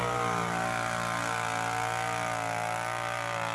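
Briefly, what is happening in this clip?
Mud ATV engine running steadily at a nearly constant pitch.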